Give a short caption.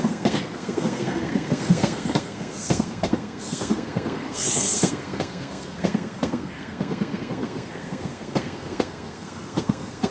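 High Speed Train (InterCity 125) running along the platform.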